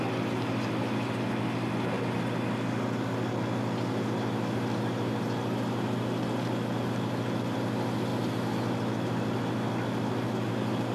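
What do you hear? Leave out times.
Steady low hum of reef aquarium pumps, unchanging throughout.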